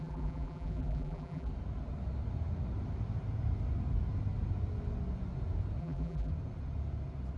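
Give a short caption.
Cabin noise inside a Mercedes-Benz Tourismo coach on the move.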